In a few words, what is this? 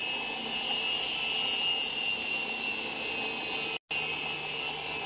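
RC helicopter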